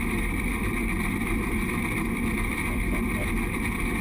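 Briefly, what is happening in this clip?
Steady rushing noise from a moving narrow-gauge train, picked up by a camera on the front of the locomotive: wind over the microphone mixed with the train's running noise, even in level and with no distinct beat.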